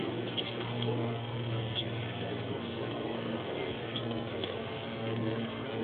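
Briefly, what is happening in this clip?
Steady outdoor background: a low, even hum under a soft hiss, with faint high chirps scattered through it.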